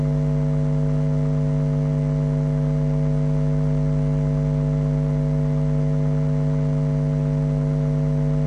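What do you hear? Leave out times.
Steady electrical hum: a set of unchanging tones over a faint hiss, with no speech or other room sound coming through.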